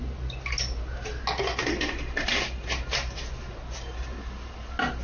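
Light clicks and taps of a glass bottle and small ceramic bowl being handled on a granite counter as orange blossom water is poured, with two sharper knocks near the end.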